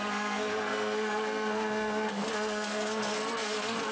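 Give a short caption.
VW Golf 3 rally car's engine heard from inside the cabin, running hard at high revs and holding a steady note, with several brief dips in pitch before it climbs back.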